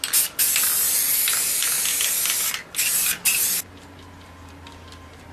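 Aerosol spray paint can spraying in hissing bursts: a short burst, one long spray of about two seconds, then two short bursts.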